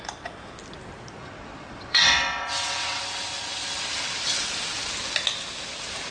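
Saltfish accra batter dropped into hot oil in a wok: about one and a half seconds in, a single ringing clang as the spoon knocks metal, then steady sizzling of the frying fritter with a couple of small clicks.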